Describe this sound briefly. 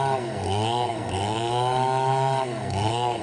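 Stihl chainsaw ripping lengthwise along a log, running at high revs.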